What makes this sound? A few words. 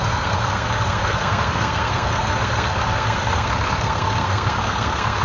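diesel engine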